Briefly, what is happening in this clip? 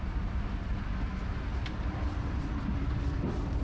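Road traffic on a city street.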